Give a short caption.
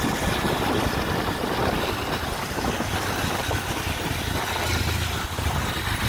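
Motorcycle riding along a street.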